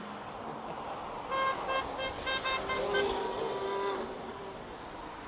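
Distant Formula 1 car's V6 turbo-hybrid engine: a high, steady note that cuts in and out rapidly for a couple of seconds, then a lower steady note fading out, over a steady background hum.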